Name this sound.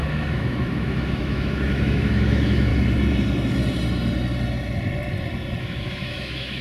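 electric locomotive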